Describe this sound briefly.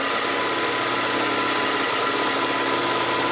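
Milling machine spindle running steadily with a two-bit cutter head cutting an arc into a metal plate, a steady whine over a hiss.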